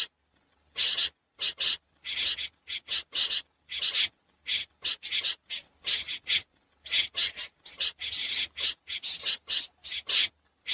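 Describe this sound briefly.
Snipes calling: short, harsh, high-pitched rasping notes repeated in quick irregular runs with brief gaps between them.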